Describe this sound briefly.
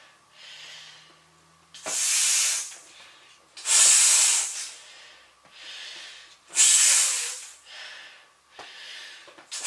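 A large inflatable beach ball being blown up by mouth through its valve.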